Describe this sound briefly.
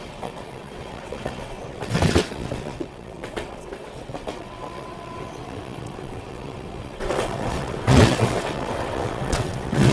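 Passenger express train running at speed, heard from beside its coaches: a steady rumble of wheels on the track with scattered clicks.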